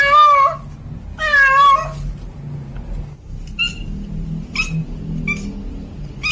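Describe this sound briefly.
Cat meowing.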